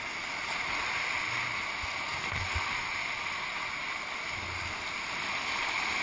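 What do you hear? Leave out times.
Whitewater rapids rushing steadily around a kayak, heard close up from the boat.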